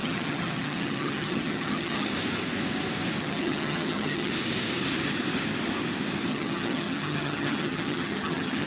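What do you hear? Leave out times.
Hot-air balloon inflator fans running steadily, a constant engine-and-propeller rumble of balloons being filled on the field.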